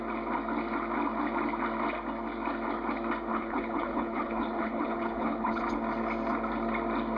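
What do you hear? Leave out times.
A small motor running steadily, a constant hum with a fast flutter.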